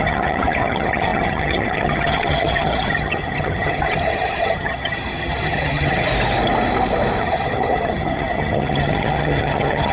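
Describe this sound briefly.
Scuba diver's breathing through a regulator underwater.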